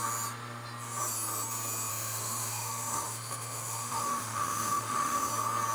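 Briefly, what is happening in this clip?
A bench grinder runs with a steady hum while the cast-metal parts of an Edwards Adaptabel school bell are pressed against its wheel, giving a rough grinding and scraping noise.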